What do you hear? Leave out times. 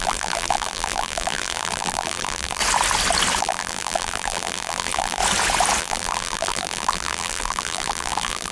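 Small waterfall splashing down a rock face: a steady, even splashing and spattering of falling water.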